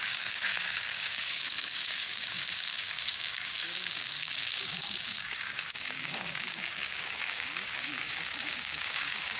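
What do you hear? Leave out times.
Rib roast steak searing in a cast-iron skillet over a charcoal fire, a loud steady sizzle throughout.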